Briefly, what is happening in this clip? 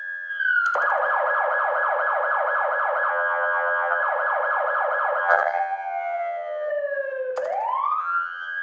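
Emergency-vehicle siren switching between tones.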